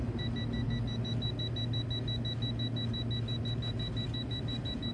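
Toptes combustible gas leak detector alarming with rapid, high-pitched beeping that starts about half a second in, as its sensor picks up natural gas at a gas pipe at 20% LEL or more. Under it, a steady low hum, typical of a running air-conditioning condenser.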